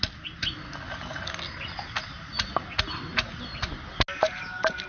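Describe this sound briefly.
A long wooden pestle pounds ginger paste in a heavy stone mortar.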